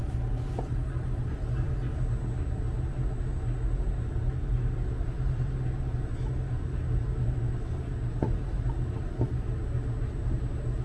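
Steady low rumble of background room noise, with a few faint light clicks about half a second in and again near the end.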